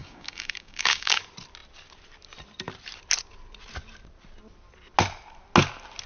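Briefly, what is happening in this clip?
Hatchet chopping and splitting small rounds of firewood into kindling against a log.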